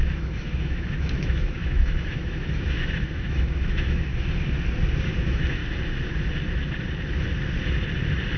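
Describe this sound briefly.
Steady wind rush on the microphone of a camera mounted on a moving bicycle, mixed with the rumble of the tyres rolling over asphalt. A few sharp knocks stand out.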